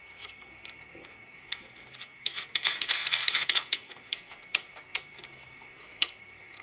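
Thumb screws on a CPU cooler's retention brackets being turned by hand: scattered light metal clicks and ticks, with a quick run of rapid clicking about two and a half seconds in.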